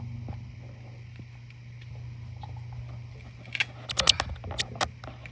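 Clicks and taps of a Samsung washer's plastic drain filter being handled over a stainless steel sink while hair and lint are picked off it, in a quick cluster about three and a half seconds in, over a steady low hum.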